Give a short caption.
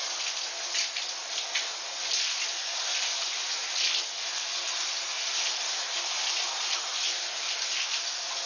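Shower running: a steady hiss of water spray falling on hair and into the shower as it is rinsed.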